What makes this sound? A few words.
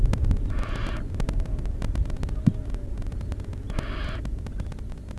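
barn owl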